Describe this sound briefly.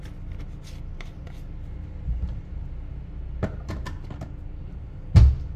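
Spoon tapping and scraping against a metal baking pan while spreading a mashed topping: irregular clicks and knocks.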